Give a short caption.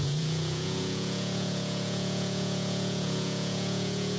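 1955 Chevrolet's engine held at high, steady revs during a burnout, the rear tyres spinning on the concrete floor to warm them.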